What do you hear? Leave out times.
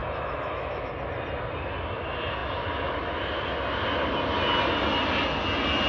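Four-engined Airbus A380 airliner on final approach.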